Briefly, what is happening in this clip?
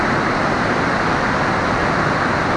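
A mountain-gorge waterfall rushing: a steady, dense wash of falling and churning whitewater.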